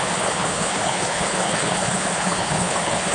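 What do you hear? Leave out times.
Water pouring over a small dam's spillway ledge, a steady rushing noise.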